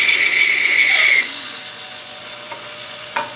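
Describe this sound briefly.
A power tool working a piece of wood.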